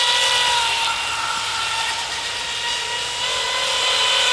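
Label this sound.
RC boat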